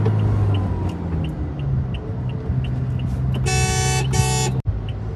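Two quick blasts of a car horn about three and a half seconds in, over the steady hum of the car's engine and tyres heard from inside the cabin. A light, even ticking runs underneath at about three ticks a second.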